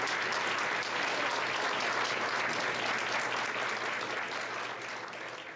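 Crowd applauding, a dense patter of many hands clapping that fades away near the end.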